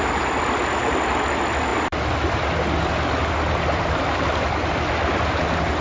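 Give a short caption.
Flowing stream or river water rushing steadily.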